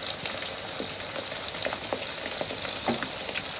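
Three eggs frying sunny-side up in butter in a nonstick pan: a soft, steady sizzle with scattered small pops and crackles.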